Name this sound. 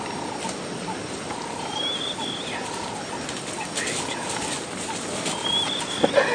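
wild dog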